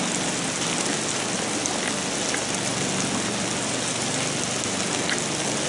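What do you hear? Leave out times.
Dogs digging and nosing through deep, dry snow: a faint, steady hiss with scattered soft crackles and ticks.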